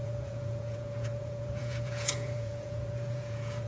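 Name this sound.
electrical hum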